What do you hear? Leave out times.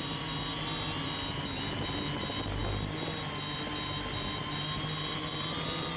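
Octocopter's electric motors and propellers whining steadily as it flies, several tones drifting up and down in pitch with the throttle, with a steady high whine over them. One of the motors is failing, and the uploader puts the noise down to that failing motor.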